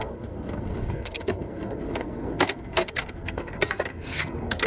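Keys jangling with a run of clicks and knocks as a van's door is unlatched and opened and someone climbs into the cab; the keys ring out twice near the end.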